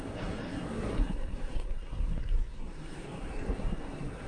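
Twin jet engines of an Airbus A320-family airliner at takeoff thrust during its takeoff roll: a loud, steady rumble that swells about a second in.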